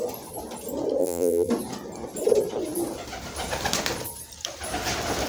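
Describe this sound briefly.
Domestic pigeons cooing.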